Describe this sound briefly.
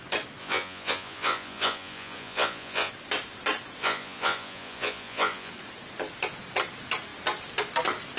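A blade chopping hollow bamboo.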